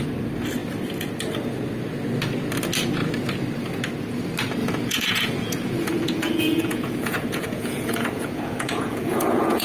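Plastic cover strip of an HP LaserJet P1005 printer being handled and fitted onto the printer's casing, with light plastic clicks and rattles, then two loud snaps about half a second apart near the end as it clips into place.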